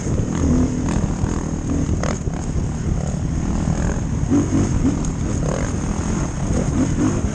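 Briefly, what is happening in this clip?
Dirt bike engine running hard on single-track, its revs rising and falling with throttle and gear changes, with wind rushing over the helmet camera's microphone.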